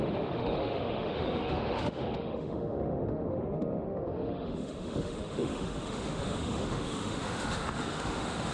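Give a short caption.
Whitewater rapids rushing loudly around a kayak, heard up close from the boat in the current.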